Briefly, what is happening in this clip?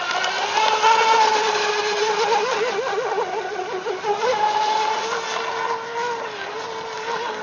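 Electric RC sport hydroplane (ML Boatworks GP-265 hull, TP Power brushless motor on 2S LiPo) running at speed: a high, steady motor-and-drive whine with overtones.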